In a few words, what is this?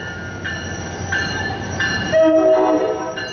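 train horn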